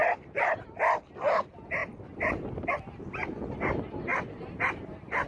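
A dog barking repeatedly, a steady run of short barks about two a second.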